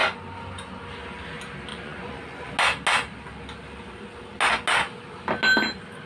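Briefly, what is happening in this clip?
Hammer striking a hand impact screwdriver to break loose the screws of a car's electric radiator fan motor.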